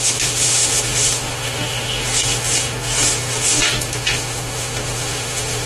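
Soft rustling and scattered light clicks of small objects being handled, over a steady low electrical hum.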